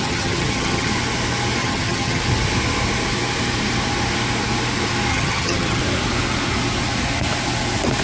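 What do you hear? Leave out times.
Steady low hum in the background.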